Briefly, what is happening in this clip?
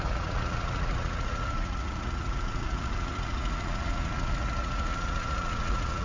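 Mini One R50's 1.6-litre four-cylinder petrol engine idling steadily, heard close up under the open bonnet, with a thin steady high whine running through it.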